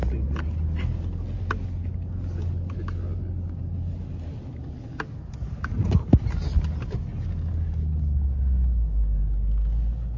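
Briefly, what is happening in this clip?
SUV engine heard from inside the cabin while dune bashing over sand, a deep rumble whose speed steps up and down as the driver works the throttle. Knocks and rattles from the jolting vehicle come through.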